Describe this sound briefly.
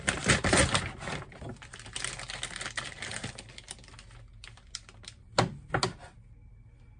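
Kitchen knife cutting food on a wooden cutting board.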